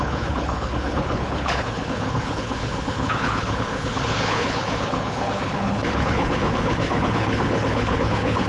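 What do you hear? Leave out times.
Milking parlour machinery running: a steady low hum with the hiss and pulsing of milking units on the cows.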